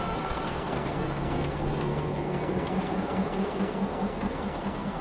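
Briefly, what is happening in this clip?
Chicago and North Western bi-level passenger train and its diesel locomotives rolling past at close range.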